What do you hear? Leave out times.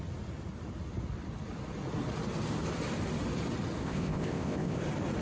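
Ocean surf breaking over shoreline rocks.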